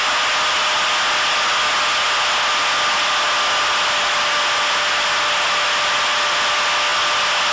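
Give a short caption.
Electric motor and propeller of an EFX Racer FPV model plane whining steadily at cruising throttle, heard through its onboard camera, with heavy wind rush over the microphone.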